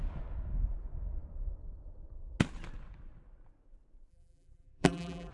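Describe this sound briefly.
Shogun Rings of Saturn 500-gram finale rack firing ring shells.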